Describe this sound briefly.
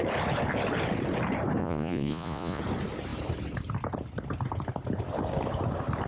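KTM 1290 Super Adventure S's V-twin engine running while riding, with heavy wind noise on the microphone.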